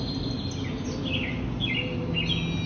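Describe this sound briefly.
Songbirds chirping and trilling over and over, several overlapping calls, with a low steady hum underneath.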